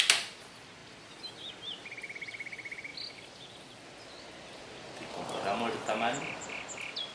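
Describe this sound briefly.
Bonsai scissors snipping off the new candles of a Japanese black pine.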